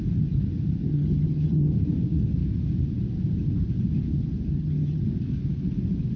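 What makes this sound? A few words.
thunder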